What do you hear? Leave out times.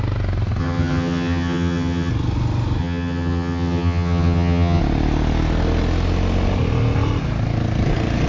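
Enduro motorcycle engine running under load on a gravel road, heard from the rider's own bike.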